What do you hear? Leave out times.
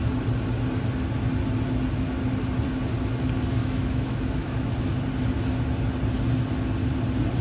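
A steady mechanical hum with one constant low tone, unchanging throughout, with faint short scratches of a paintbrush stroking along baseboard trim now and then.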